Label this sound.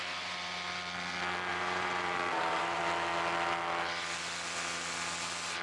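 paramotor engine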